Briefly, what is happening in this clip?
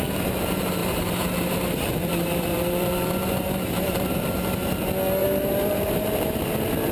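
Juno SSE's Honda Type R four-cylinder engine heard from inside the open cockpit at racing speed. Its note climbs and drops several times as the car accelerates and slows through the lap, over a constant rush of wind and road noise.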